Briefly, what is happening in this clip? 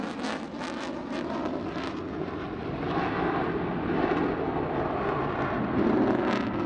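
Loud jet noise from a JASDF F-15J's twin engines in flight.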